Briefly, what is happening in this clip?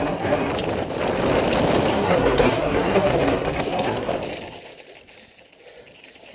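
Mountain bike descending a loose, rocky dirt trail: wind rushing over a helmet-mounted camera together with tyre and bike rattle over the stones.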